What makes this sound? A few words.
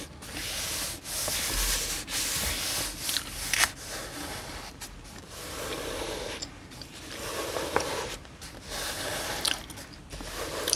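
book pages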